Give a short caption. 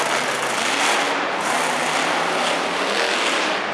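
Monster truck engines running hard and revving during a race inside an arena: a loud, continuous engine noise that swells and eases.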